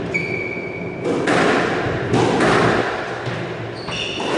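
Squash rally in a court: the ball cracks off rackets and walls in several sharp hits, with shoes squeaking on the wooden floor in short high squeals.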